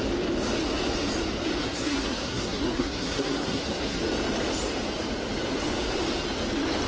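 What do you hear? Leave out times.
Amtrak Auto Train's enclosed autorack cars rolling past at about 42 mph: a steady rumble of steel wheels on the rails with a clickety-clack of wheels over the rail joints.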